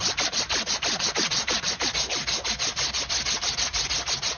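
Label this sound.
sanding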